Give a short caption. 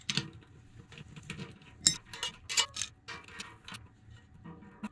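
Steel tools clicking and clinking against a bicycle cassette: a chain whip is hooked onto the sprockets and a lockring tool is turned with an adjustable wrench to take the cassette off the freehub. The clicks are irregular.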